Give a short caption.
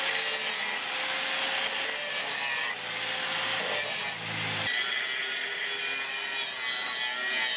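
Electric angle grinder with an abrasive disc grinding a steel machete blade.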